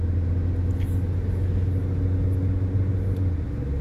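Steady low machine hum and rumble with no speech, its pitch shifting slightly near the end.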